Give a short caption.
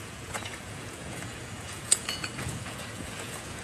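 Rail yard background noise.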